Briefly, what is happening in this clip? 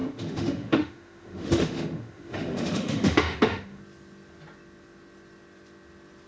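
Oven door opened and a metal baking tray pulled out.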